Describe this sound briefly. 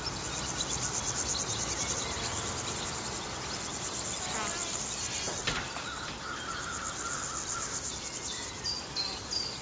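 Field ambience of a chorus of crickets and other insects, a steady high pulsing hiss, with clusters of short high chirps.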